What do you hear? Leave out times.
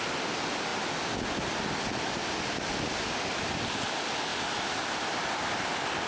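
Atlantic surf breaking on the beach and around a rock jetty, a continuous wash of whitewater noise with no separate crashes standing out. The surf is higher than normal, stirred up by a tropical storm.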